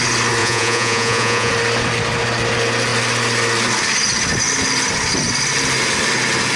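A motor vehicle's engine running steadily close by, starting abruptly and holding an even note, with a shift in its low tones about four seconds in.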